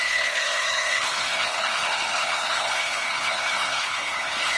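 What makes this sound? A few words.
meat grinder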